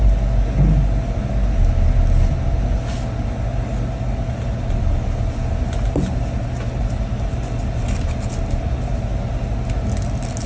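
Light handling knocks of a phone being moved and set down on a work mat, with one sharp click about six seconds in, over a steady low background rumble with a faint constant tone.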